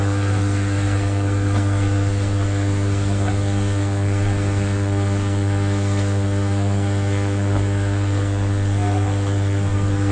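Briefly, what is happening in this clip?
Steady electrical mains hum with a stack of evenly spaced overtones, the loudest sound throughout.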